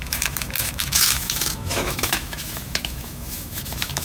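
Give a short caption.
Plastic seed packets crinkling in the hands as they are opened and the small clear bag of seeds is pulled out: irregular crackles, with quieter stretches between them.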